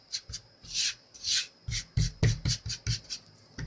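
Hands handling a small cast-resin soap dish on a work surface: two soft rubbing sounds, then a cluster of knocks a little past halfway as it is set down, followed by a few lighter quick taps.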